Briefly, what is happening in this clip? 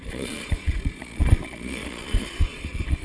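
KTM 200 XC two-stroke dirt bike engine revving up and down again and again as it is ridden over rough trail, heard close through a helmet camera. Frequent thumps come from the bike jolting over rocks and roots.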